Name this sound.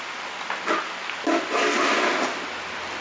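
electric fan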